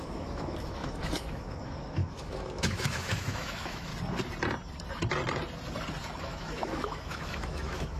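Irregular splashing and knocking in the water beside a boat as a sucker fish is handled with a metal fish grabber, over a steady low rumble.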